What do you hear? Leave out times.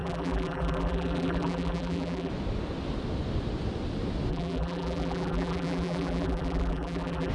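Atlantic surf breaking on a sandy beach: a steady rush of water.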